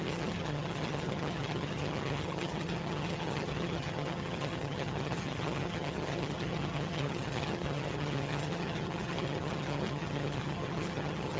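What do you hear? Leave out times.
Class 03 diesel shunter running along the line, its Gardner diesel engine and the wheels on the rails making a steady, unbroken noise.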